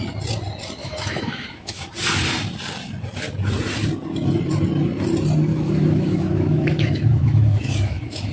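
Rustling and scraping of stiff nylon net fabric being handled and smoothed out on the floor, with a few short rustles, over a steady low hum that grows fuller in the middle.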